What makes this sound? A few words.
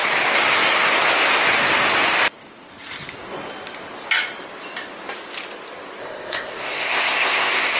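rain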